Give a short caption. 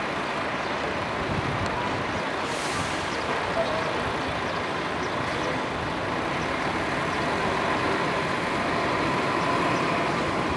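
Steady, even town traffic noise from the streets below.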